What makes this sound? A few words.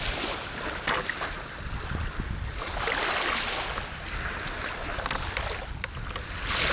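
waves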